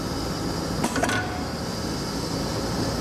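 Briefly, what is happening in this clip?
Snow inclined automatic drilling machine running, its 1/2 hp motor and spindle giving a steady whir.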